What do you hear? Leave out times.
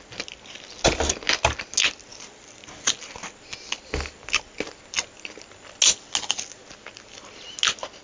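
Close-miked chewing of crispy-crusted fried chicken, gnawing the meat off the bone.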